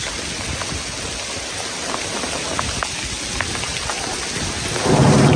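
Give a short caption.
Light rain with scattered drops ticking.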